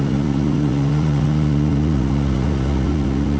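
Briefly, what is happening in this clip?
Tecnam twin-engine light aircraft's engines and propellers droning steadily in cruise on approach.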